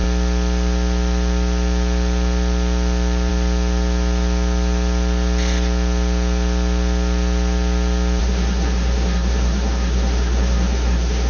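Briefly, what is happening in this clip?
Steady electrical mains hum with a faint hiss, unchanging throughout.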